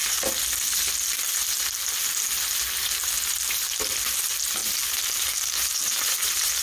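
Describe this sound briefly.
Pork tocino sizzling and crackling steadily in hot oil in a skillet, with a few light clicks of a spatula as the slices are turned.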